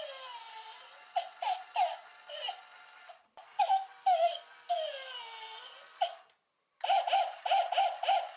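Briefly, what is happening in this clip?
Plush remote-control toy dog playing its recorded puppy bark through its speaker: rapid high yaps mixed with a few falling whines. It comes in several runs with short silences between them.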